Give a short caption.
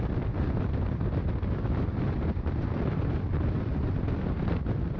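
Loud, steady rush of wind and wheel-on-rail rumble from a fast-moving passenger train, heard at an open coach door with wind buffeting the microphone.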